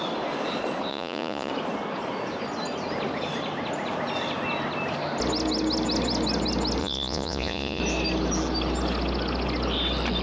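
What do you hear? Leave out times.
Small birds chirping and singing over a steady background hiss.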